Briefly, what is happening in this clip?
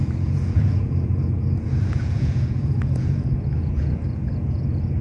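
An engine running steadily, a low droning hum that holds through the whole stretch without changing pitch.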